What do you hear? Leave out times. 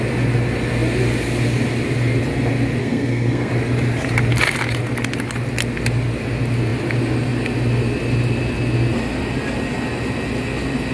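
Supermarket ambience.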